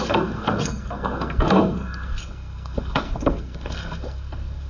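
Iron rings on fishermen's long poles clattering as the poles are worked in the water, a run of irregular metal knocks, the loudest right at the start. The rattle is meant to scare fish.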